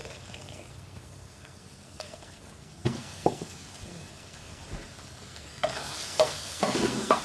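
Ground pork frying on a hot comal, sizzling. A couple of knocks come a little after two and a half seconds in. From about five and a half seconds in, a spatula stirs and scrapes the meat across the pan, and the sizzle grows louder with several sharp scrapes.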